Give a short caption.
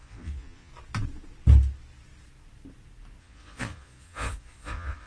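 Hand carving chisel cutting into linden wood: a string of short, irregular cuts and knocks.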